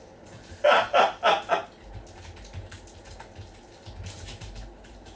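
A short burst of laughter, four quick 'ha' pulses about a second in, followed by faint scattered clicks and rustling.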